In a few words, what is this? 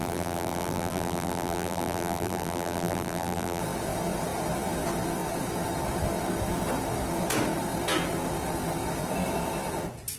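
machine hum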